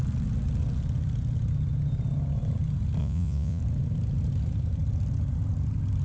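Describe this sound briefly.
Steady low rumble of many motorcycle engines as a long column of motorcycles, many of them cruisers, rides slowly past.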